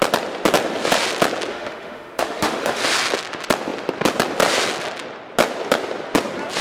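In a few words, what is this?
fireworks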